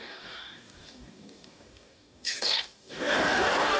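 A short, loud slurp from a teacup about two and a half seconds in, then studio-audience laughter swelling up near the end.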